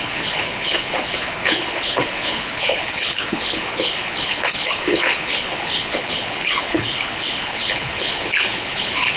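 Close-up chewing and mouth sounds of someone eating French fries: irregular wet clicks and smacks from the mouth and lips.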